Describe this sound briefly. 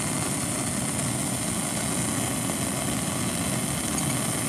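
Bunsen burner on its hot blue flame, collar open, burning with a steady low rush under a crucible.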